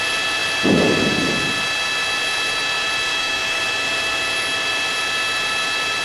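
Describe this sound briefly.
Steady hiss with a few faint fixed high whines, the cabin noise of a news helicopter heard through its open microphone.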